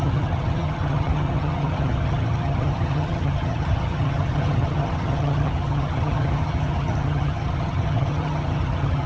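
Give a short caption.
Cabin noise inside a marshrutka minibus cruising on a highway: a steady low rumble of engine and tyres on the road.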